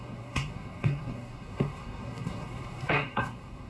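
Oracle cards being shuffled by hand: a handful of separate sharp snaps and taps, the loudest about three seconds in.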